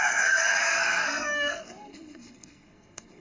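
A rooster crowing once, a loud drawn-out call that ends with a falling tail about one and a half seconds in.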